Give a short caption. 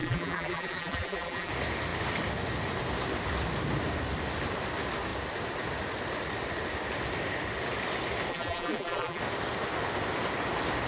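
Insects trilling in a steady, unbroken high-pitched chorus, over a faint even background hiss.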